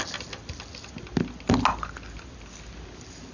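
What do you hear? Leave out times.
Handling of a plastic toy capsule ball: scattered sharp clicks and taps as it is handled and opened.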